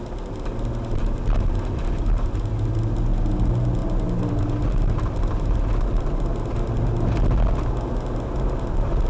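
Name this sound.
car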